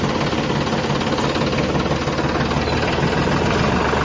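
Small tractor-type engine idling steadily with a rapid, even knocking beat.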